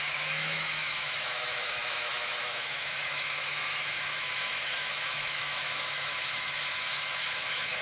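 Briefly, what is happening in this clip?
Corded angle grinder with a flap disc grinding down a cast aluminum motorcycle engine case.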